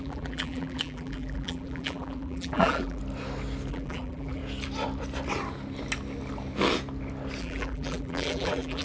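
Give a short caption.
Eating sounds of two people eating snail and pork curry with rice by hand: chewing, lip smacking and slurping in short irregular bursts, with occasional clicks. A steady low hum runs underneath.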